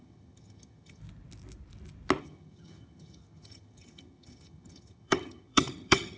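Metal spoon stirring mashed chana dal in a ceramic bowl, with soft scraping and four sharp clinks of the spoon against the bowl: one about two seconds in and three close together near the end.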